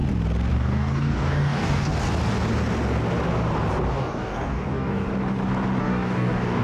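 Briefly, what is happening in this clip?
Loud high-performance car engine sound, the revs rising and falling as the cars pull away and shift.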